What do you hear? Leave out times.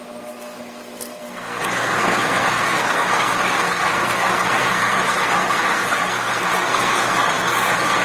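Metal lathe running and turning a small metal part with a cutting tool, a steady machining noise.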